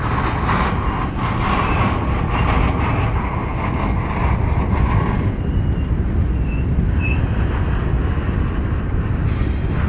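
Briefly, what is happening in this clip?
Double-stack intermodal freight train of well cars rolling past: a steady low rumble of steel wheels on rail.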